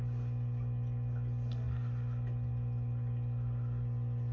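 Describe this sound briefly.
Aquarium pump running: a steady low electrical hum, with a few faint ticks.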